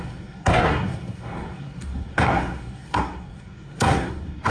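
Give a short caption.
Rectangular meat cleaver chopping bone-in raw chicken on a thick round wooden chopping block: about ten hard, irregularly spaced chops, each with a short ringing decay.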